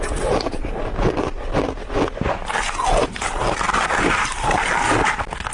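Close-miked crunching of crushed ice being chewed: a dense, irregular run of sharp cracks and crunches. Around the middle a metal spoon scrapes and digs through the crushed ice in a plastic tub.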